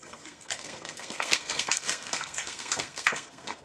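Packaging and wrapping crinkling and rustling in irregular, crackly bursts as toys are unwrapped.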